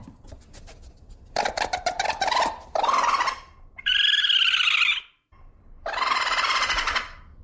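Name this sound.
horse, fox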